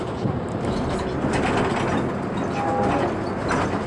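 Mercedes-Benz Citaro C2 city bus idling at a stop: a steady engine drone, with a few short clicks and knocks over it.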